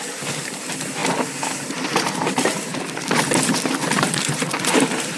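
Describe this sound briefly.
Yeti SB4.5 mountain bike riding over rocky dirt singletrack: steady tyre noise on dirt and rock.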